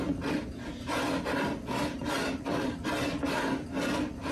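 Twine rasping against a glass vase as it is wound around and pushed down by hand, in repeated short strokes about two to three a second.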